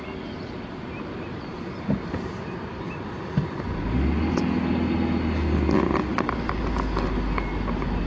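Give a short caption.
Car cabin noise while driving: a steady low engine and tyre rumble.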